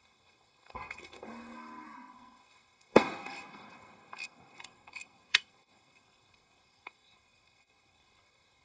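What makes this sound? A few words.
cow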